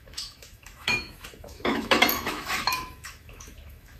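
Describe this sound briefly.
Chopsticks and spoons clicking and scraping against ceramic bowls and a metal tray during a meal, with a few short ringing clinks.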